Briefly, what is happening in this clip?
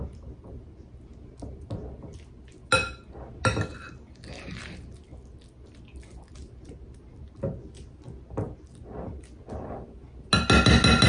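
Metal spoon scraping and clinking against a glass mixing bowl while stirring chicken salad, in scattered, uneven knocks, some ringing.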